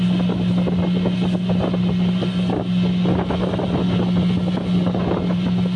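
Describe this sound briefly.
Mercury outboard motor running steadily at speed while towing a banana boat.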